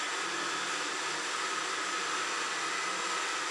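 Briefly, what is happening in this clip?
A small electric appliance motor running with a steady whirring hiss.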